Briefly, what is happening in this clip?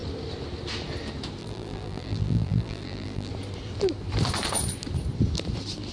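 Handling noise from a phone carried while walking: fabric rubbing against the microphone.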